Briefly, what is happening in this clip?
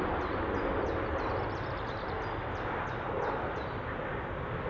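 Jet airliner engines heard at a distance during landing and rollout, a steady low rumbling engine noise that swells and eases slightly a few times.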